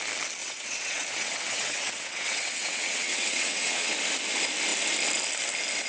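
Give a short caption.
Several Hexbug Bobble Bots, small vibration-motor toys, buzzing and rattling steadily on a hard floor.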